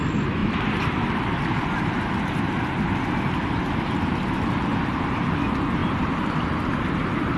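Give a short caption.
Muddy floodwater flowing through a rice paddy over flattened rice plants, a steady, even sound of running water.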